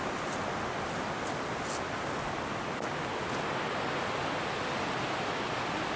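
Steady rushing outdoor background noise with a single sharp click about two and a half seconds in.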